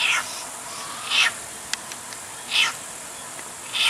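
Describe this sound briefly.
Steady high insect drone.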